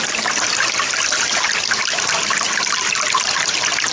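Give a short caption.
Shallow forest stream trickling over stones, a steady running-water sound.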